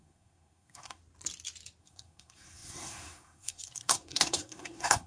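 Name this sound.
craft knife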